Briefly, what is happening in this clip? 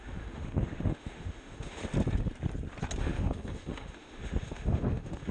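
Mountain bike descending a rough dirt forest trail at speed.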